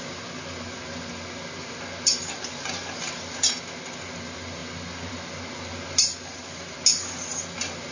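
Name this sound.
frying pan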